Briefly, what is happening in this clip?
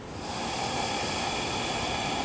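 A woman's slow, deep breaths, audible at the microphone: two long drawn breaths.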